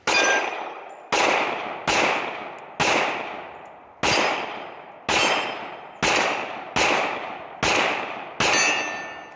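Glock 9 mm pistol firing about ten shots at a steady pace of roughly one a second, each crack trailing off in a long echo.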